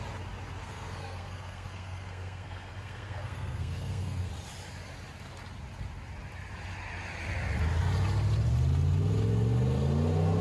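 5.7-litre Hemi V8 of a 2020 Ram 1500, heard through a dual exhaust with a Flowmaster 40 Series muffler and resonators. It idles with a low steady note, gives a short rise about three and a half seconds in as the truck pulls away, then accelerates hard from about seven and a half seconds in, the revs climbing and loudest near the end.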